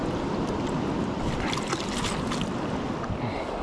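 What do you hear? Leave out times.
Steady rush of fast-flowing river water with wind buffeting the microphone.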